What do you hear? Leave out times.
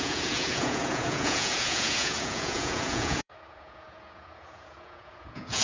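Handheld shower head spraying water onto a tiled wall, a steady hiss of spray, in several separate takes with abrupt cuts between them.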